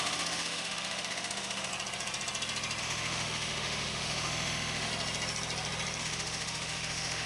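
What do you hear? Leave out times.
Diesel engine of a heavily loaded log truck working hard as it climbs a steep dirt track, its pitch rising and strengthening as it pulls.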